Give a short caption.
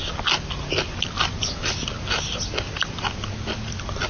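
A person biting and chewing crunchy raw vegetables, close to the microphone, with irregular sharp crunches throughout.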